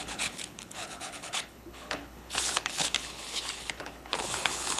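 Rapid short scratching strokes of folded sandpaper rubbing the painted foot of a wooden table leg, followed later by rustling as a hand smooths the cloth and paper around the leg.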